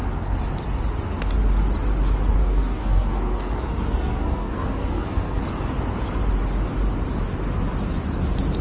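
Outdoor park ambience on a walk: a steady low rumble that swells for a second or two, with faint bird chirps over it.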